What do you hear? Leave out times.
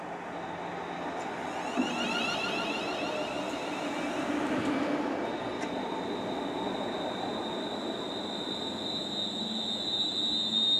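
Class 350 Desiro electric multiple unit pulling into the platform and slowing to a stop.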